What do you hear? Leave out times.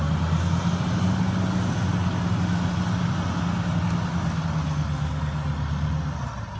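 John Deere 670CH motor grader's diesel engine running steadily as the grader works the dirt and drives away.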